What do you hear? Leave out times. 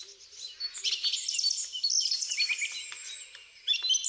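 Forest birdsong: several small songbirds chirping and singing in overlapping, high-pitched phrases and trills.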